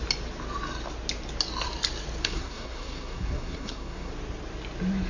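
A person eating tortilla soup close to the microphone: chewing and wet mouth sounds, with scattered sharp clicks and smacks, most of them in the first half.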